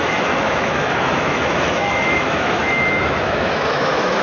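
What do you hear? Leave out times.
Radio-controlled scale trucks running with a steady, dense engine-like noise.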